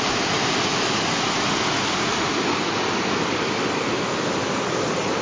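Steady rush of a seasonal waterfall, running with monsoon rainwater.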